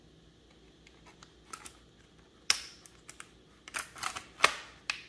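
Snap-fit clips of an HP EliteBook 840 G6's bottom panel popping loose as a thin plastic pry tool is run along the panel's edge. A few faint ticks come first, then a sharp click about two and a half seconds in, and a quick run of clicks in the last two seconds.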